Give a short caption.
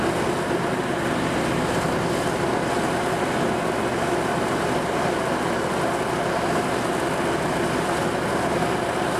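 Heavy diesel machinery running steadily as a Liebherr 974B excavator loads articulated dump trucks.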